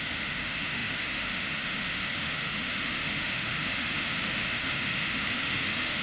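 A row of fireworks ground fountains spraying sparks: a steady rushing hiss that grows slightly louder.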